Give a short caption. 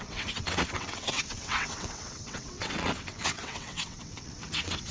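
Pages of a photo book being turned and handled: faint paper rustles with scattered light taps and clicks of long fingernails on the paper.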